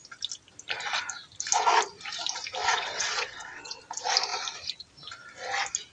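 A spoon stirring thick, cheesy macaroni and ground venison in a cast-iron skillet: faint wet squelches that repeat about once a second.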